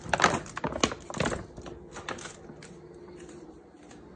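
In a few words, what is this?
paper bag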